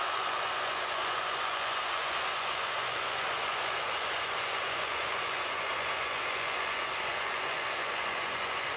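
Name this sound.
jet engine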